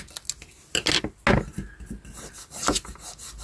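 Scissors snipping masking tape and tools being set down on a cutting mat: a few sharp clicks and knocks, with faint rubbing as the tape is pressed down onto a diecast model.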